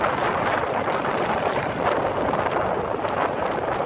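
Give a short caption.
Wind rushing over the microphone of a moving vehicle, steady throughout, with motorcycle engines running underneath.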